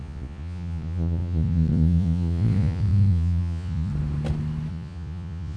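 A large engine revving up over about two seconds, then dropping back and settling to a steady run. There is a single short click near the end.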